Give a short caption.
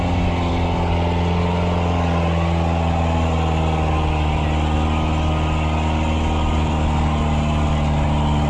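Kubota 55 hp tractor's four-cylinder diesel engine working hard and steady under heavy load, dragging a trailer heaped with soil through soft ploughed ground; the pitch holds nearly level, with only slow small shifts.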